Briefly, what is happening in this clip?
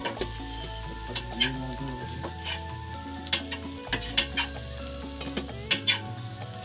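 Tempe cubes frying in a steel wok over a gas stove, sizzling steadily.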